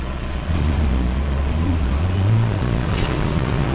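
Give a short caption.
Land Rover engine running at low speed off-road, its revs dipping and rising several times, with a few sharp knocks from the vehicle.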